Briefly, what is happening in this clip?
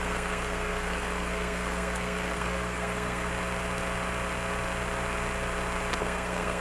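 Steady electrical hum with a layer of hiss, unchanging throughout.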